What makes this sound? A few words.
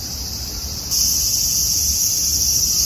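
insects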